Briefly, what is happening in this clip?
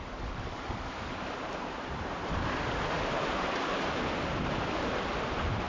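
Sea waves washing and breaking over rocks at the water's edge, with wind buffeting the microphone.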